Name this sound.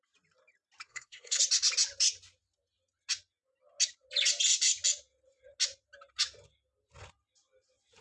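budgerigar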